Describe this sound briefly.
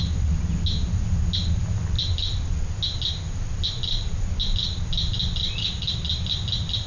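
Outdoor bird and insect ambience.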